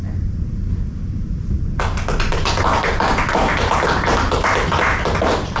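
A small audience clapping, breaking out suddenly about one and a half seconds in, with individual hand claps distinct and growing louder toward the end.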